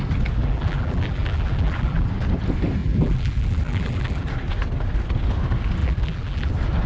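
Steady low rumble of wind buffeting the microphone, with scattered short clicks and rattles throughout.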